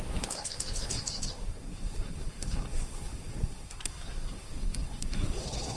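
Wind buffeting an action-camera microphone: a continuous low rumble that rises and falls in quick gusts, with faint voices and a few sharp clicks.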